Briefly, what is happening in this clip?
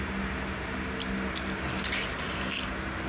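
A handful of light clicks and taps from a small Majorette 1/64 diecast toy car being handled and set down on a wooden table.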